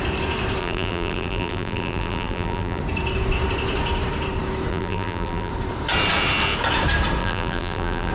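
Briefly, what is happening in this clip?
Tram running along the street, its motors giving a steady whine over the street noise.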